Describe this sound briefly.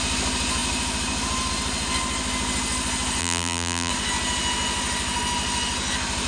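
Sawmill band saw running with a steady hum, cutting sengon (albizia) timber that is fed through it by hand.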